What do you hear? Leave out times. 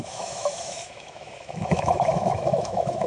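A scuba diver breathing through a regulator underwater.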